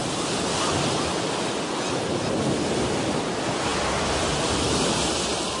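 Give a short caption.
Strong wind blowing together with ocean surf.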